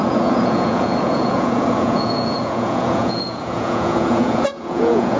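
Tour bus's telolet multi-tone horn sounding steady held notes over its engine and road noise as it passes close, broken off briefly near the end before the tone picks up again.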